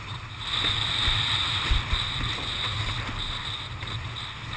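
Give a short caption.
Wind and rushing water picked up by a camera on a windsurfing rig sailing fast over choppy sea: a steady low rumble and hiss that swell and ease in gusts, with a few sharp knocks as the board hits the chop.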